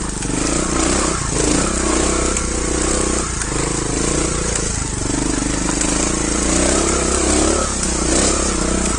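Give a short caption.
Trials motorcycle engine idling steadily.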